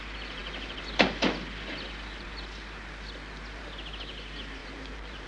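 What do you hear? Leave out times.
Birds chirping faintly over a steady background hiss.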